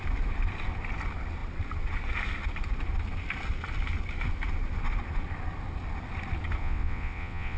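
Low, steady wind buffeting on a GoPro Hero 2 action camera riding on a mountain bike at speed, with scattered clicks and rattles from the bike jolting over a rough dirt trail.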